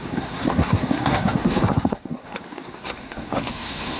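Handling noise close to the microphone: a quick run of irregular knocks and rustles, the loudest just before the middle, then a sudden drop to quiet with a few fainter knocks near the end.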